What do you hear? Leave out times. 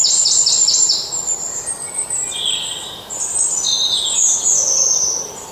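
Birds singing.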